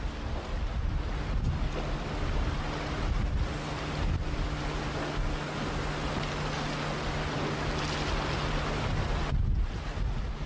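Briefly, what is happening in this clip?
Strong gusty wind buffeting the microphone over rough river water, with waves splashing and a boat engine's low steady hum underneath.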